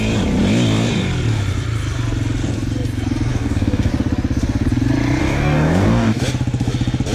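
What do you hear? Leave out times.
KTM enduro motorcycle engine pulling through snow.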